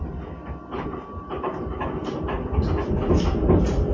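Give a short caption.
Electric railcar running on the track, heard from inside the driver's cab.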